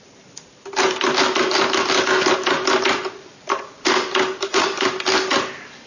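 Precisa 117 pinwheel calculator: the ten-key keyboard clacks in two quick runs of key presses as a number is entered, with the input carriage stepping along under a metallic ringing. Near the end comes a louder clatter as the crank starts to turn.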